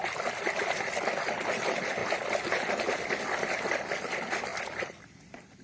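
A hand swishing and scrubbing in a plastic basin of muddy, soapy water: steady splashing and sloshing that stops suddenly about five seconds in.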